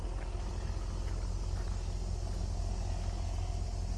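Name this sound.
wind noise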